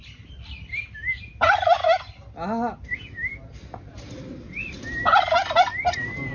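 Turkeys gobbling: two loud, rapid warbling gobbles about three and a half seconds apart, with a shorter, lower call between them. Thin high chirps of small birds repeat throughout.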